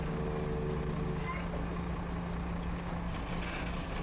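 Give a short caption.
Diesel wheel loader loading a dump truck.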